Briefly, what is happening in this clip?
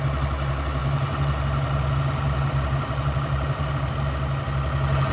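Twin Mercury Racing DSI 3.0-litre two-stroke outboards, spark-ignited but burning diesel, running steadily with no revving.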